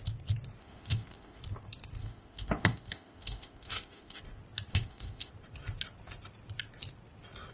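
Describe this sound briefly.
Small metal magnetic balls clicking and snapping together as they are pulled apart and rejoined by hand.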